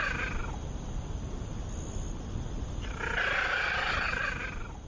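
A cat calling twice: a call that fades out within the first second, then a second call from a little after three seconds in until about five seconds.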